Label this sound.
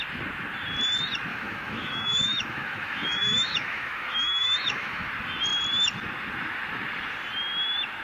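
bald eagle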